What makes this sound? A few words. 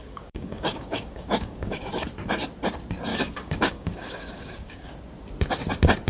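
pencil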